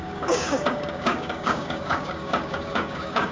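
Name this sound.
trailer jack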